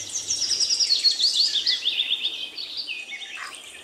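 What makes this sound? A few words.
bird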